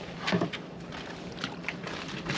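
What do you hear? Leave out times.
Scattered clicks, knocks and rattles of fishing tackle and gear being handled aboard a small boat.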